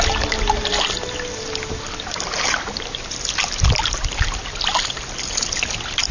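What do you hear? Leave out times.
Canoe being paddled: paddle blades splashing and water trickling off them, with scattered clicks and a few dull low thuds at irregular intervals.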